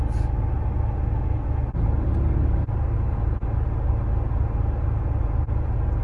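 Car engine idling, a steady low rumble heard inside the cabin, with a few faint clicks.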